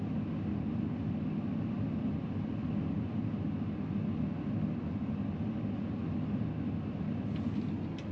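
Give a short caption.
Fendt 942 tractor's diesel engine running steadily under way, heard from inside the cab.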